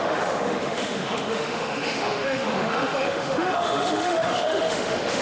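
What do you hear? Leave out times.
Foil bout on a piste in a large echoing hall: thuds of footwork and sharp clicks, with short squeaky tones over a background of voices.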